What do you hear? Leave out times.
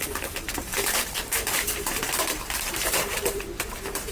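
Paper padded envelope and plastic wrapping crinkling and rustling as a Kindle is pulled out and handled, in many irregular bursts. A bird calls in the background with a low, repeated call.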